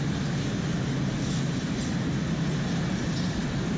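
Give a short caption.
A freight train's covered wagons passing close by at speed: a steady, loud rumble of steel wheels on the rails, with scattered clicks.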